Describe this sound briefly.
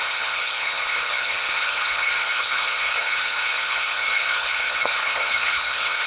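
Scattered light clicks and knocks of metal parts being handled.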